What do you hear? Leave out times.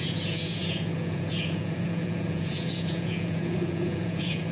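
Teka microwave oven running with a steady electrical hum while heating a glass of milk. A few brief high chirps sound over it at intervals.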